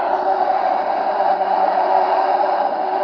Sound effects > Vehicles
tram driving by1
Sound of a a tram drive by in Hervanta in December. Captured with the built-in microphone of the OnePlus Nord 4.
field-recording, tram